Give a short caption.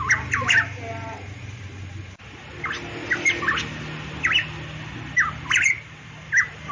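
Caged variable pitohui calling.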